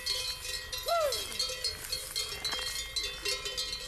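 Bells on grazing Podolica cattle clink and ring irregularly. About a second in, a short call rises and falls in pitch.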